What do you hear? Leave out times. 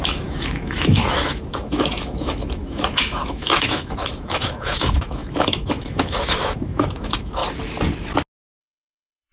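Wet chewing and biting of chicken gizzard, liver and rice eaten by hand, with many short sharp mouth clicks and smacks.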